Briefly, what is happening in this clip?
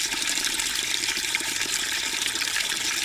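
Rainwater runoff spilling and trickling over volcanic rock in a ravine stream, a steady rush of water.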